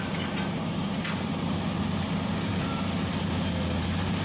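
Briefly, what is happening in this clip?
Komatsu PC200 hydraulic excavator's diesel engine running under load, its pitch dipping and rising as the hydraulics work, with clanks and knocks from the machine.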